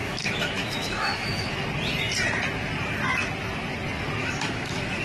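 A few faint clicks of a metal spoon against a glass as dalgona coffee's whipped foam is gently stirred in, with birds calling in the background.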